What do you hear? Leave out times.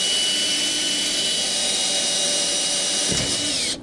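Cordless drill boring through a metal catalytic-converter shield into the car's underbody.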